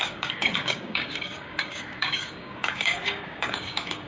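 Metal utensil clinking and scraping irregularly against a stainless steel strainer and cup while freshly ground pulp is pressed through the sieve to strain out its juice.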